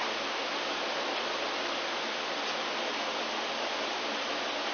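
Two quick, sharp knocks right at the start, a chisel being struck while cutting out dovetails in wood, followed by a steady, even hiss of background noise.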